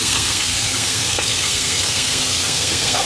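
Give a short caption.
Hot oil sizzling steadily as floured fish pieces deep-fry in a shallow pan.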